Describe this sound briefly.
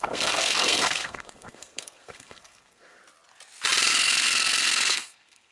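Airsoft gun firing three full-auto bursts close by.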